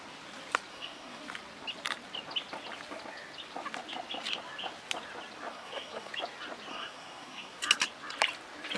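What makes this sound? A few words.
pouring water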